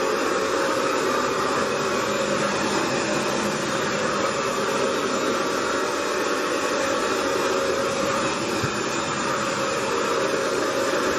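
Hoover FloorMate wet hard-floor cleaner running steadily with its suction motor on, the even whine and rush of air going on unbroken as it is pushed back and forth over wet tile.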